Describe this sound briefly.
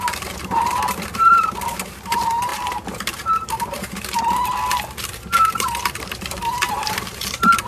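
Hard plastic wheels of a toddler's tricycle rolling over a concrete driveway.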